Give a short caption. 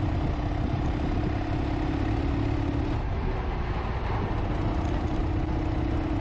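Ural sidecar motorcycle's air-cooled flat-twin engine running while under way, under a heavy low rumble of wind and road noise.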